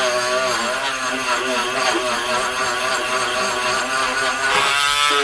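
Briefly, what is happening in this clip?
Dremel 7700 cordless rotary tool running with a brush bit, scrubbing corrosion off a battery terminal. Its motor whine wavers in pitch as the brush bears on the metal.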